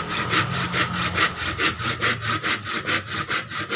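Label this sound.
hand saw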